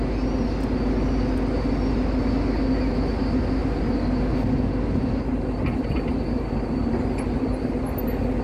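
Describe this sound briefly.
Steady low drone of a ferry's engines and onboard machinery, with a strong, even hum.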